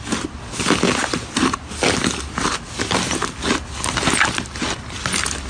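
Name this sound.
slime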